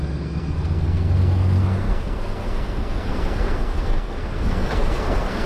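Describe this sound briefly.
Recovery truck driving, its engine humming steadily under rough road and tyre noise.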